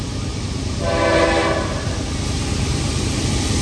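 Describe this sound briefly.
Freight locomotive horn sounding the grade-crossing signal: long, long, short, long, the last blast held as the locomotive reaches the crossing. Under it the train's rumble grows steadily louder as it approaches.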